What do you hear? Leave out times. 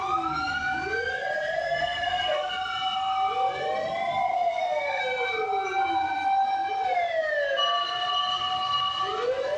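Several fire truck sirens sounding at once.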